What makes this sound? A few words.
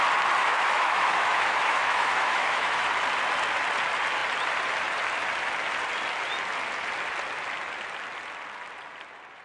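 crowd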